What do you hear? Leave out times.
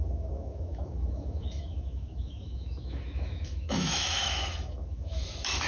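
A man breathing hard through a set of incline dumbbell presses.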